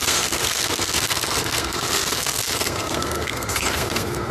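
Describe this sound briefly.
Rustling and crinkling as a Dior knit sweater is handled and turned over close to the microphone, in irregular bursts of handling noise with quieter stretches between.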